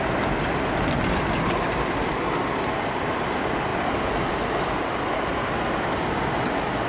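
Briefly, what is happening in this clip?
Steady tyre and road noise inside a car's cabin while it drives on an unpaved road.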